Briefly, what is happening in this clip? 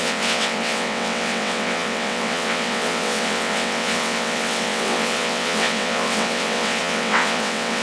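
Steady low mechanical hum with an even hiss, as of aquarium equipment running, with a couple of faint clicks.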